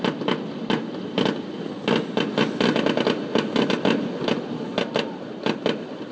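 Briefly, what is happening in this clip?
Distant fireworks finale.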